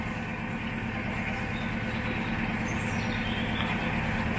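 Narrowboat's diesel engine running steadily while under way, a low even drone that grows slightly louder.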